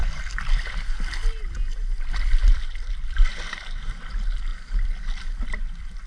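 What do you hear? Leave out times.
Rushing, bubbling water noise over a steady low rumble, surging irregularly.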